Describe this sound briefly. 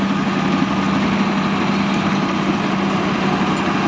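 Caterpillar D5G LGP crawler dozer's diesel engine running steadily as the machine tracks over and grades dirt.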